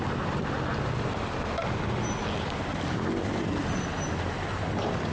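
Off-road 4x4 engines running at low speed as the vehicles crawl over rocks, a steady low rumble with a few short knocks.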